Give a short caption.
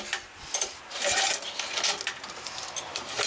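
Briggs & Stratton 3.5 hp Classic engine on a lawnmower being pull-started again and again.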